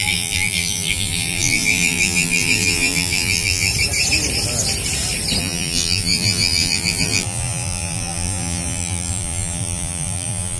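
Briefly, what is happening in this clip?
Outdoor insect and bird chirping: fast pulsed chirps over a steady high insect drone.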